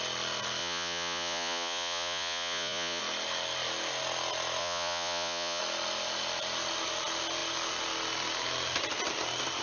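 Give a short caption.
Black+Decker BDCR18N 18 V cordless reciprocating saw running and cutting through a thick pressure-treated wooden post with a wood blade.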